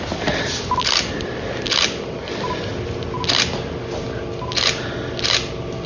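A camera shutter clicking several times, short sharp clicks roughly a second apart.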